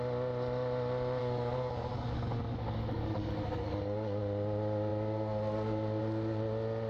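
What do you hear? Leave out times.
Yamaha XJ6 inline-four motorcycle engine through a de-baffled exhaust, cruising at a steady engine speed.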